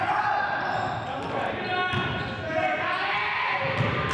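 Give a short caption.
A basketball bouncing on a hardwood gym floor during play, with players' voices echoing in the hall.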